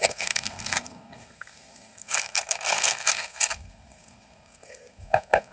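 Soft rustling and crackling of dry moss and substrate as isopods are tipped out of a small plastic cup. Near the end comes a quick run of four or five sharp clicks from the plastic cup being tapped and handled.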